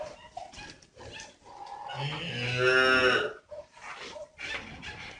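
A cow mooing once: one long, low call of about a second and a half near the middle.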